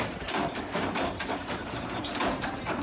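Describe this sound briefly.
Mechanical flywheel power press running with a steady hum while its ram stamps metal discs into bulb-holder parts, giving repeated sharp metallic clanks.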